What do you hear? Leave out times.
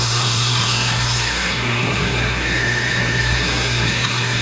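Table saw running steadily with a constant motor hum, crosscutting a glued-up striped hardwood panel into strips for an end-grain cutting board.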